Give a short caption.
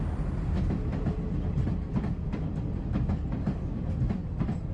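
Sri Lanka Railways Class S12 diesel multiple unit running past at close range beside a Class M6 diesel locomotive.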